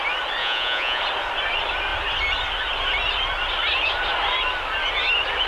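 Many overlapping bird calls and short chirps, dense and continuous over a steady outdoor hiss, with a faint low rumble joining about one and a half seconds in.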